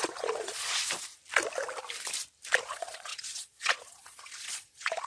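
Slushy water and ice chips sloshing and crunching in a freshly drilled ice-fishing hole as a plastic scoop is worked in it to clear it. The swishes, scrapes and drips come in irregular bursts.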